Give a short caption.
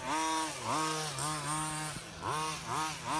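Redcat Rampage XR Rally 1/5-scale RC car's two-stroke gas engine revving up and falling back again and again as the throttle is blipped, the pitch swinging up and down with each burst. The engine bogs down, which the owner puts down to fuel starvation from too small a vent hole in the gas cap.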